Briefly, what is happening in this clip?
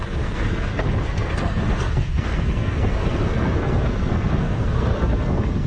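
Wind buffeting the microphone of a mountain bike speeding downhill, mixed with the tyres rumbling over loose, rocky dirt and occasional sharp knocks and rattles from the bike.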